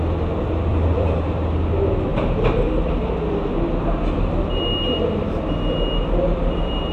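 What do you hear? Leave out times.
Steady low rumble and hum of a railway station passage as a mobility scooter drives through it from the train.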